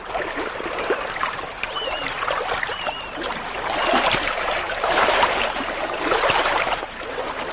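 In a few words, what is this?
waves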